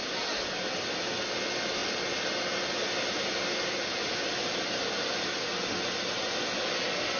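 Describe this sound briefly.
Canister vacuum cleaner running steadily, pulling air through a long suction hose of a cyclonic dust-extraction setup: a continuous airy rush with a faint steady whine.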